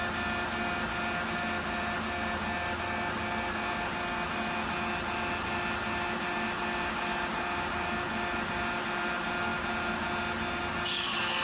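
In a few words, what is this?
electric train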